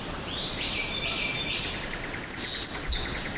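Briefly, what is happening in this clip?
Forest stream flowing over rocks with a steady hiss.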